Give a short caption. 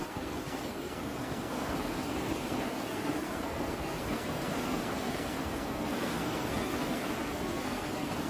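Water rushing and churning in a lock chamber as it is let through the sluices to bring the levels equal: a steady rushing noise of turbulent water.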